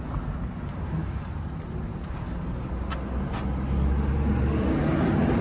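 Low, steady rumble of a car idling, with a couple of sharp clicks about three seconds in as the car door is opened. The rumble grows louder in the last couple of seconds.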